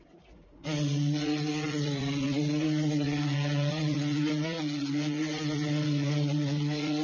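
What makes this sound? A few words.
power sander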